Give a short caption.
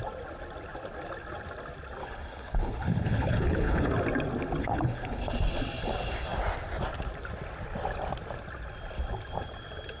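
A scuba diver breathing through a regulator, heard underwater.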